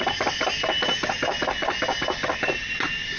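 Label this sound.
pot scrubbing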